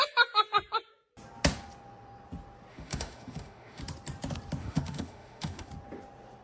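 A computer keyboard clicking in an irregular run of key taps, over a faint steady hum. A short burst of laughter comes first and cuts off about half a second in.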